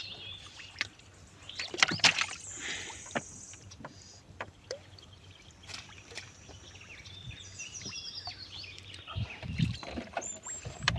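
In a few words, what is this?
water splashing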